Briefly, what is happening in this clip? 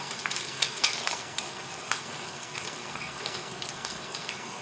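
An egg frying in butter in a cast-iron pan, sizzling steadily, with scattered taps and scrapes of a utensil against the pan.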